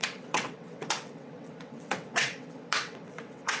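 Plastic retaining clips of an HP Stream 11 laptop's top case snapping into the bottom case as the case is pressed down by hand: about seven sharp snaps and pops, irregularly spaced.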